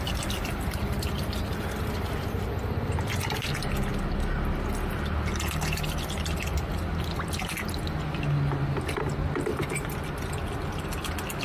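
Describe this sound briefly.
White domestic duck dabbling its bill in a shallow tub of water as it catches and swallows live mud loaches: irregular small splashes, drips and sharp bill clicks, over a low background rumble.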